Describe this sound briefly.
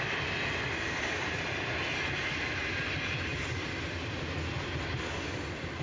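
Loaded grain hopper wagons rolling past on steel rails: a steady rumble of wheels with a high squeal and scattered clicks from the wheels.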